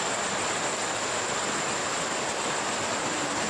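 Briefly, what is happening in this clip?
River water running steadily.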